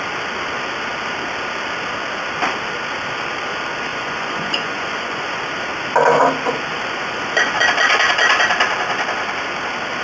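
Steady faint hiss, broken by a single knock about six seconds in and then a rapid run of ringing metal clinks lasting about two seconds: a teaspoon against the pot as the vinegar is measured in.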